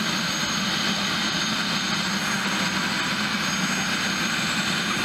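Eurocopter EC130 B4 helicopter's turboshaft engine and rotor running steadily on the pad, a constant noise with a thin high turbine whine over it.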